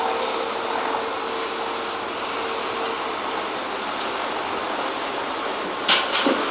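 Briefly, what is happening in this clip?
Diesel dump truck and excavator working at an earthworks site: a steady engine noise.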